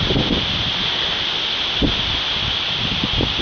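Wind rumbling on a handheld camera's microphone, with a few soft thumps from footsteps on grass and leaf litter.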